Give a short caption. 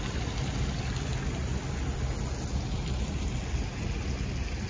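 Tiered ornamental fountain's jets splashing into its basin, a steady hiss of falling water over a low, constant rumble.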